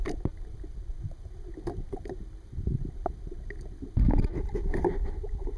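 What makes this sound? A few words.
water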